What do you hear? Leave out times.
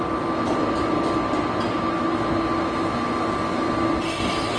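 Metal-cutting engine lathe running steadily while turning a fountain nozzle part.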